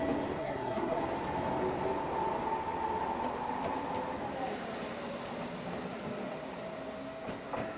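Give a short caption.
Toyama Chiho Railway 14760 series electric train running.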